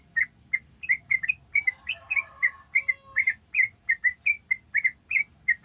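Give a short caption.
Yellow-vented bulbul (trucuk) singing a long 'ropel'.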